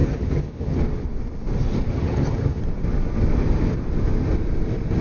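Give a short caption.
Wind buffeting the camera microphone on a moving Zero DSR electric motorcycle: a loud, gusty rumble with no engine sound, since the electric drive runs almost silently.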